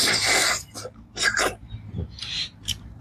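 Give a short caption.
Loud, hissing slurps of a man sucking cooked freshwater snails (susu) and their sour tamarind broth out of the shells, several in a row.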